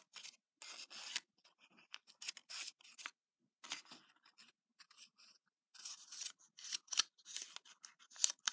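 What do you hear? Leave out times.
Small sheet of origami paper rustling and crackling as it is folded and pinched by hand. The sound comes in irregular clusters of small crackles.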